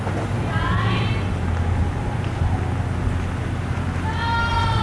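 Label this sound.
truck engine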